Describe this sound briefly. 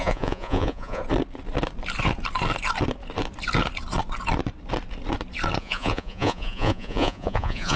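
Hard clear ice being bitten and crunched between the teeth close to a clip-on microphone: a dense, continuous run of sharp cracks and crunches.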